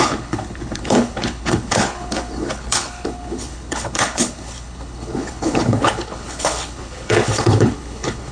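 Sharp plastic clicks and knocks as a laptop battery is pushed into its bay and snapped into place, then handling noise and a few thumps as the plastic laptop is turned over and set down on a desk.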